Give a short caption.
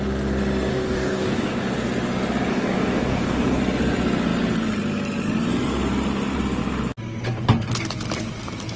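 JCB 3DX backhoe loader's diesel engine running and revving under load, its pitch rising and falling as the machine works.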